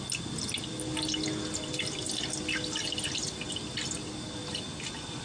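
Green coolant poured from a plastic jug into the open filler neck of a 1974 BMW 2002's empty radiator, splashing and gurgling in quick, irregular drips. It thins out and stops about four and a half seconds in.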